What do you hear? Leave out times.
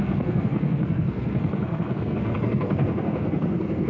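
Firefighting helicopter's rotor beating overhead in a fast, steady chop.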